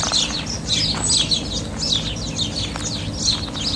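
Small birds chirping busily, many quick high chirps each falling in pitch, several a second, over a faint steady hum.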